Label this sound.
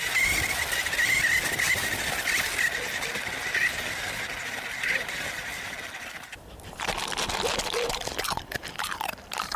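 RC car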